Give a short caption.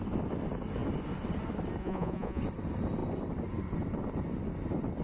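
Heavy diesel engine of a Cat 777 rigid haul truck running loud and steady at close range while the truck moves and hoists its dump body to tip its load of rock.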